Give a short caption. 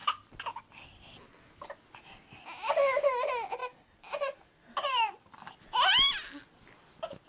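A toddler babbling and laughing in short high-pitched bursts, with a few light knocks as plastic toys are handled.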